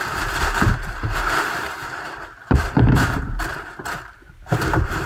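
Rustling and crinkling of the paper wrapping inside a cardboard sneaker box as hands pull it back and smooth it down, with a couple of louder bumps about three seconds in.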